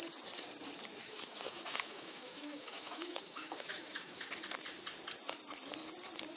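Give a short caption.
Crickets trilling steadily, a high fast-pulsing chirp, with a few faint clicks mixed in.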